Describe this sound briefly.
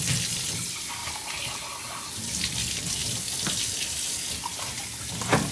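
Kitchen faucet running steadily into a stainless steel sink, the stream splashing over the clear carafe of an electric moka pot as it is rinsed.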